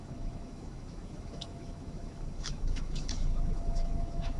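Supermarket background with the low rumble of a handheld phone being moved and a few light clicks and knocks of items being handled. A faint steady hum comes and goes.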